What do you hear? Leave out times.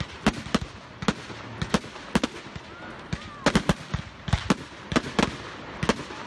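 Fireworks going off.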